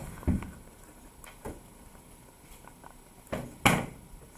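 A hand settling onto the pages of a paper notebook and a pen starting to write, heard as a few soft knocks and paper rustles. The loudest knock comes about three and a half seconds in.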